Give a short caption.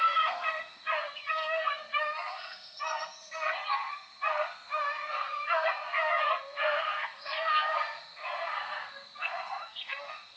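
A pack of beagles baying in near-continuous chorus, several voices overlapping, while they run a rabbit on its scent trail.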